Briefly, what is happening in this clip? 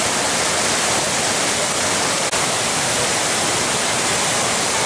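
Steady loud rush of a mountain stream pouring over small cascades.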